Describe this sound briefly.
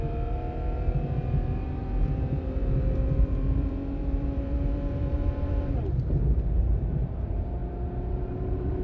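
2000 Toyota Avalon's 3.0-litre V6 accelerating, heard from inside the cabin.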